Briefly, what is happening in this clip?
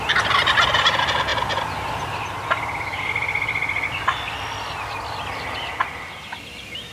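Wild turkeys calling.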